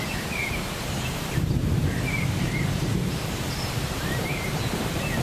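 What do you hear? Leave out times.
Heavy rain falling on trees: a dense, steady hiss with a low rumble underneath, and a few faint short high chirps here and there.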